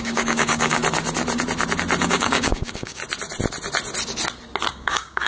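A handheld spatula rubbed quickly back and forth over the paper transfer tape on a stand mixer's body, burnishing a vinyl decal down: rapid scraping strokes about six a second. In the last second and a half these give way to slower, separate strokes.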